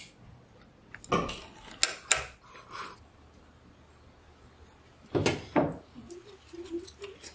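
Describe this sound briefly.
Scattered clinks and taps of chopsticks, a spoon and bowls against tableware, with quiet stretches between.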